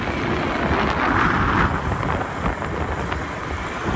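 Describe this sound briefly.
Motorbike horn.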